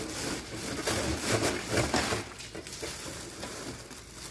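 Plastic bag of crushed ice crinkling, with the ice rattling as it is tipped into a freezer's ice-maker bin. The noise comes as irregular short scrapes and rustles, loudest between about one and two and a half seconds in.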